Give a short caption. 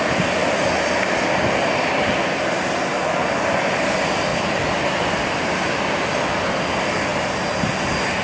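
Jet engines of a Boeing 747 on final approach and landing: a steady rushing engine hum that swells slightly a couple of times, with a faint thin high whine above it.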